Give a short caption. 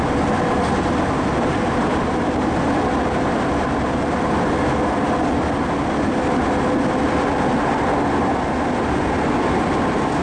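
Cabin noise of a Southeastern Class 465 Networker electric multiple unit running at speed: a steady rumble of wheels on the track with a steady whine running through it.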